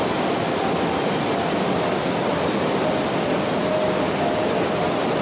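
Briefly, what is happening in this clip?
Small waterfall and stream cascading over rocks: steady, loud rushing water.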